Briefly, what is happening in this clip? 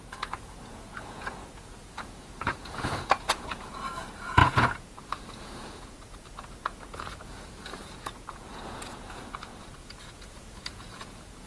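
Parts of a disassembled hand-held circular saw handled on a wooden workbench: scattered light clicks and knocks of the plastic motor housing and metal pieces.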